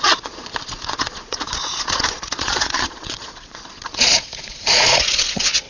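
Plastic backing sheet being peeled off a clear adhesive film, crinkling and tearing in several short bursts, with a cloth towel rubbing the film down.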